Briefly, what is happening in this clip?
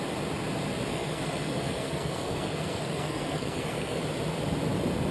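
Steady rumble of jet aircraft engines.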